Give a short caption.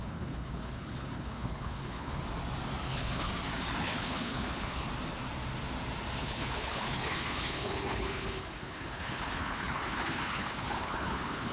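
Highway traffic of buses, trucks and cars passing on a wet road: a steady low rumble of engines, with the rushing hiss of tyres on the wet surface swelling and fading as vehicles go by, about four passes.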